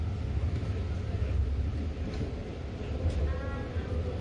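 BART Alstom/Bombardier railcar in motion, heard from inside the car: a steady low rumble, with a brief higher tone about three and a half seconds in.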